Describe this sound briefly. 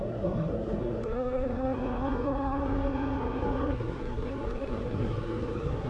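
Kawasaki ZX-4RR's inline-four engine accelerating through the gears.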